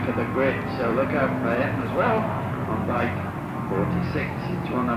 Barry Sheene Classic Races ... one point stereo mic to minidisk ... some classic bikes including two Patons and an MV Agusta ...
Scarborough, UK, 23 May 2009